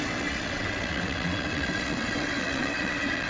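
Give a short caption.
Freight train cars rolling steadily past at close range.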